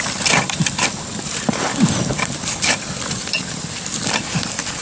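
Machete chopping at wood on the ground: a string of sharp, irregularly spaced knocks, about ten in five seconds.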